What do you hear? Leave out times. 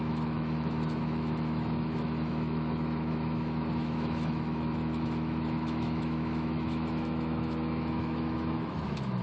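The naturally aspirated two-rotor 13B rotary engine of a 1987 Mazda RX-7 with headers and straight pipes, heard from inside the cabin while cruising at steady speed. Its note holds steady.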